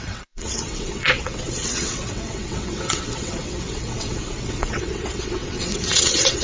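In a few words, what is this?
grinding stone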